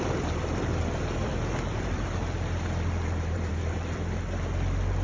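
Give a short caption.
Land Rover Defender's Td5 five-cylinder turbodiesel running steadily under load as it pushes through deep floodwater, under the continuous rush and splash of the bow wave against the body.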